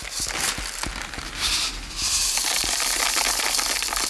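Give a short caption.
Clear plastic packaging bags crinkling and rustling in the hands, with dry black rice grains poured and rattling into them as many small clicks and stretches of hiss.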